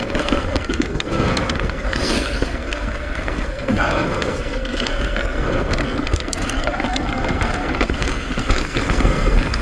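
Mountain bike rolling over a dirt and gravel forest trail: the tyres crackle and crunch on the ground and the bike rattles with many small clicks, over a steady low rumble.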